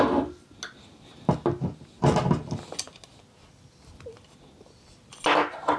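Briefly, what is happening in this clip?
Steel two-jaw bearing puller being fitted over the bearing on an electric-motor armature: irregular metallic clinks, knocks and scrapes as its jaws and crossbar are moved into place.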